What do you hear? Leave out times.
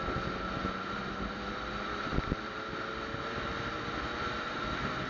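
Yamaha FZ-09 motorcycle's three-cylinder engine under way with wind rushing over the microphone.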